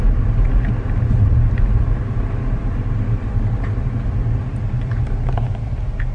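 Steady low rumble of a car on the move, engine and road noise heard from inside the cabin, with a few faint clicks near the end.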